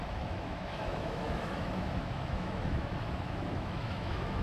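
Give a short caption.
Steady low background rumble with no distinct strikes or clicks standing out.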